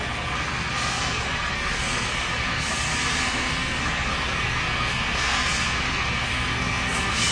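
Loram rail grinder train approaching slowly: a steady low engine rumble with a few steady whining tones over it, growing slightly louder as it nears.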